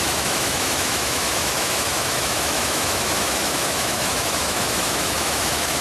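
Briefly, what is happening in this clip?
Steady rushing of a waterfall, an even noise with no breaks.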